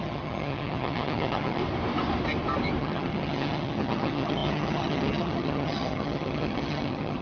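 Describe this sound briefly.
Norfolk Southern double-stack intermodal train cars rolling past on a girder bridge.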